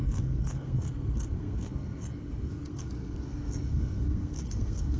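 Handling noise: irregular light clicks, several a second, over a steady low rumble.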